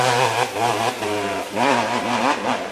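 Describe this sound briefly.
Dirt bike engines. A bike holds steady high revs climbing a loose coal hill.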